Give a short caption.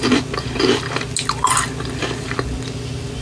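Close-up chewing of cheese-covered Hot Cheetos: soft mouth sounds broken by a few short, crisp crunches.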